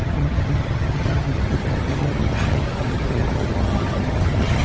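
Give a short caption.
Suspended monorail train running past.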